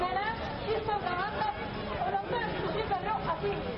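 A crowd of people talking over one another: several voices at once, with no single speaker clear.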